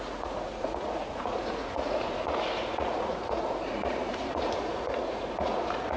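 Even, unhurried footsteps on a stone floor, about two steps a second, over a faint steady background hiss.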